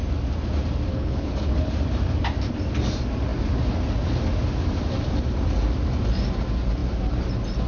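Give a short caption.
Tatra T4D tram running, heard from inside the driver's cab: a steady low rumble of steel wheels on the rails, with a few sharp clicks over the track and a thin steady tone that fades in and out.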